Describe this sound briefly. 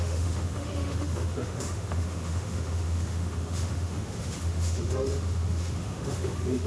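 Steady low hum of an open supermarket refrigerated display case, with faint voices and a few light crinkles of a butter pack being handled.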